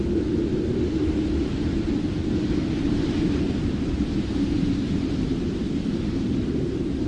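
A steady low rumbling noise that holds an even level throughout, with no distinct crackles, clicks or other separate events.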